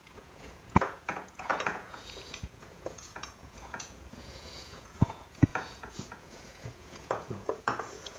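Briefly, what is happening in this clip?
Metal spoons clinking and scraping against small ceramic bowls while eating, a few sharp clinks spread out among quiet eating noises.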